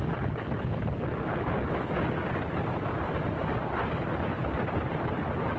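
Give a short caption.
Steady wind rush buffeting the microphone of a moving motorcycle, with the motorcycle's engine running underneath.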